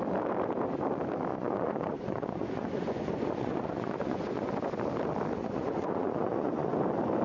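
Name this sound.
wind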